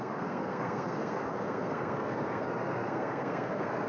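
A steady distant vehicle rumble that grows slowly a little louder, with no distinct tones.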